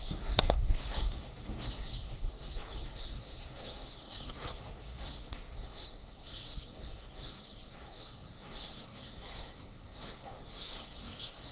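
Hoofbeats of a Gypsy Vanner horse trotting on soft sand arena footing, with a cluster of sharp knocks and thuds about half a second in. A high chittering runs along steadily underneath.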